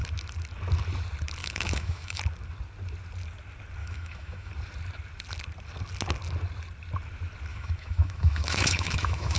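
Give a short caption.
Wind buffeting the microphone on a sea kayak's deck, with repeated sharp splashes of choppy water slapping the hull.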